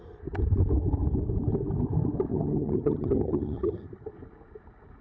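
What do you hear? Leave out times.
Scuba diver breathing through a regulator underwater.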